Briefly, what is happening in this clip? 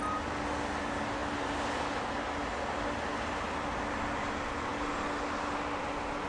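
New Holland CR twin-rotor combine harvesters running steadily while cutting and threshing rapeseed, a constant loud machine drone.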